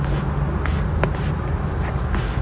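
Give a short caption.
Stylus tapping and scratching on a tablet screen while drawing dots and short pen strokes: a string of brief, separate scratches and light clicks.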